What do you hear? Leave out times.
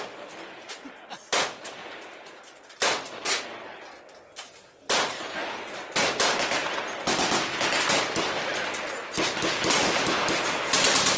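Machine-gun fire from several guns along a firing line. Single shots and short bursts come first.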